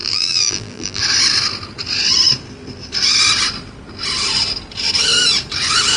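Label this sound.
servo motor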